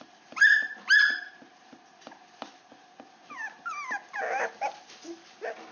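Miniature schnauzer puppy giving two short, high-pitched yelps about half a second in, then softer, wavering whimpering cries around three and a half seconds in.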